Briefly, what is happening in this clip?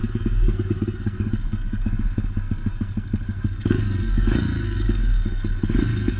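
Pit bike engine running at low, fairly even revs: a rapid, steady putter of exhaust beats.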